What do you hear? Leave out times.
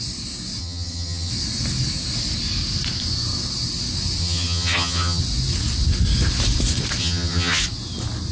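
Steady high insect chorus.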